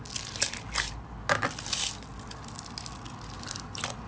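Clear glitter slime pressed and squeezed under fingers, giving irregular sticky crackles and pops, a few in the first two seconds and another near the end.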